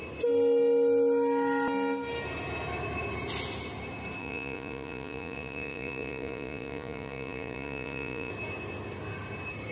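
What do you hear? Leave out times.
Indian Railways diesel locomotive hauling a ballast train past at close range: a steady rumble of engine and rolling wheels.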